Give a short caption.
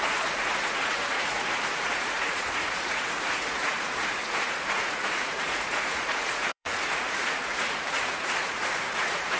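Large theatre audience applauding, with the dancers on stage clapping along.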